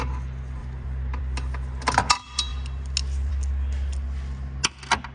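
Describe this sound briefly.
Ratchet on a long extension clicking in short runs, with light metal clinks, as the 14 mm upper rear strut-mount bolts are loosened.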